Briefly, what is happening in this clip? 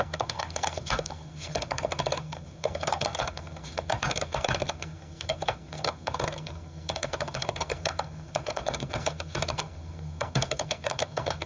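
Typing on a mechanical gaming keyboard: rapid runs of keystrokes with brief pauses between them.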